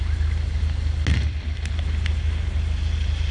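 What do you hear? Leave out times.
Fireworks.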